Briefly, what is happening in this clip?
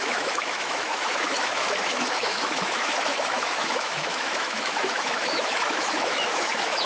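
River water flowing steadily over and around rocks, an even rushing sound.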